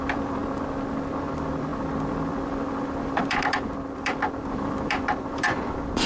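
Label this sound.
stereo controls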